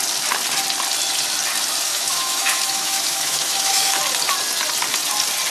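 Onions sautéing in a hot pan: a steady sizzle with many small crackles.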